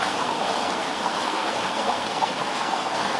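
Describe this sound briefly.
Steady rushing outdoor background noise with a few faint taps.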